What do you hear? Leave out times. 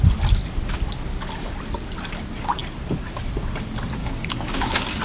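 Alaskan Malamute pawing the water in a small plastic paddling pool.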